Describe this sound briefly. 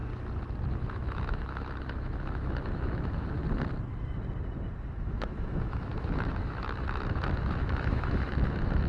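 Car driving along a road, heard from inside the cabin.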